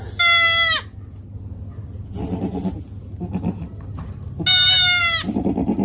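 Young goat kid bleating twice: two high, clear cries, the second one longer, each dropping slightly in pitch at the end. Quieter rustling is heard between the cries.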